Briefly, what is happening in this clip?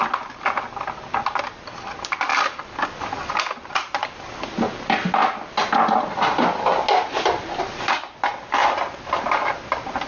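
Irregular light clicks and taps, with rustling between them, from a plastic toy horse figure being handled and moved on a wooden floor.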